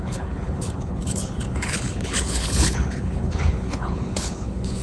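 Transparent plastic film cards and a cardboard card sleeve being handled: a card slid out of its sleeve, then thin cards picked up and shuffled. It is heard as a string of short, irregular scratchy rustles.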